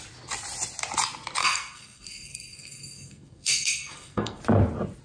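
Hard plastic owl-shaped toy being picked up and handled: sharp plastic clicks and knocks, the loudest about a second in, then a pair of clicks and a dull thump near the end.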